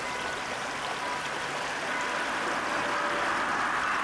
*Quasi-Binaural - best listening with headphones.
On the Ilm bridge of Bad Berka city, the river manifests its distictive baseline textures as Church bell joins in in the 49th second in the left channel. Occassional engines of cars run through the stereo space adding energy and dynamism to the soundscape.
Gear: MikroUsi Pro, my ear lobes and and ZOOM F4 Field Recorder.